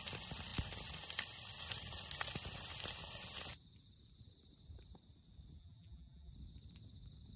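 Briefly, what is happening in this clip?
Steady high chirring of night insects.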